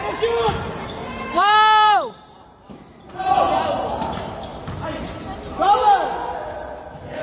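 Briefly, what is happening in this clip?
Basketball sneakers squeaking again and again on a hardwood gym floor as players cut and run, with the ball bouncing.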